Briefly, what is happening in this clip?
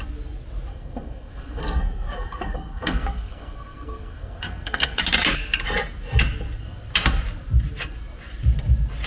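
A Brembo big-brake caliper and its mounting hardware being handled and fitted over the brake rotor by hand: scattered metallic clicks and knocks, with a few dull thumps in the later half.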